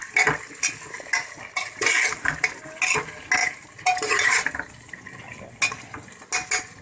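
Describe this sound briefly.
A spoon stirring and scraping mutton, onions, tomatoes and spices in a pressure cooker, with irregular scrapes and sharp clinks against the metal pot, over a light sizzle of the oil.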